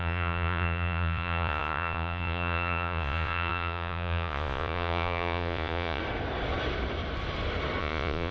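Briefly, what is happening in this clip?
Boeing 757 on final approach, its turbofan engines running at approach thrust.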